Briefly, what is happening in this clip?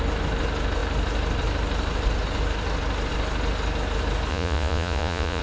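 Nissan Cabstar truck's diesel engine idling steadily, running the boom lift's hydraulics.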